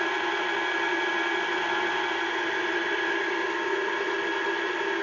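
DIY CNC lathe spindle spinning its three-jaw chuck at speed: a steady motor whine with several overtones, falling in pitch as it winds down near the end.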